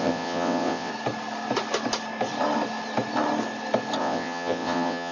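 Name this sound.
mortising machine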